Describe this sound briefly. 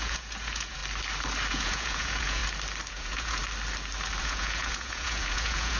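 Oil sizzling steadily with many small crackles under a paratha frying in a non-stick pan over medium-low heat.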